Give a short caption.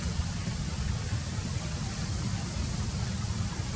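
Steady outdoor background noise: a low, unsteady rumble and a high hiss, with no distinct animal calls.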